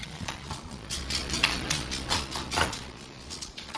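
Handling noise as a side panel with computer fans mounted on it is fitted onto the base of a box fan air purifier: scattered light clicks and knocks with some rubbing.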